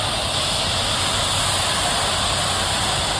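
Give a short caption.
Steady outdoor background hiss by a railway line, with faint high chirps, probably birds or insects.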